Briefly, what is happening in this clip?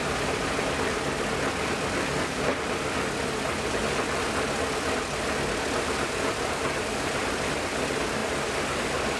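Shvetsov ASh-82T fourteen-cylinder twin-row radial engine of an Ilyushin Il-14T running steadily on the ground, its propeller turning.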